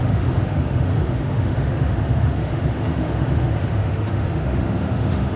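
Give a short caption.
Steady low rumbling background noise.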